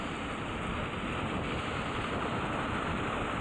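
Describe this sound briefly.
Ocean surf: waves breaking and white water rushing up the beach, a steady, dense roar of noise.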